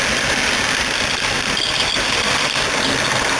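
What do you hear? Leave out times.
Model electric train pulling out along the layout track: a continuous rattling of the motor and wheels on the rails, with scattered clicks.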